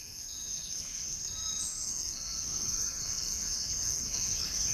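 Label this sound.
insects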